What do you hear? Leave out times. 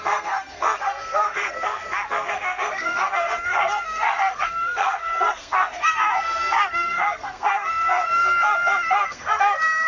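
Harnessed sled-dog huskies barking and yelping in a continuous, overlapping chorus, with some longer held cries, as they are held back eager to run at a race start.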